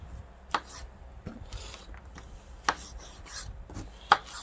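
Pocket knife slicing through mushrooms and knocking on a wooden cutting board: a few sharp knocks with soft cutting in between, the loudest near the end.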